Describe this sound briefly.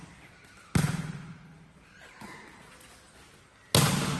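A volleyball being hit back and forth by hand: sharp slaps on the ball, each with a short echo.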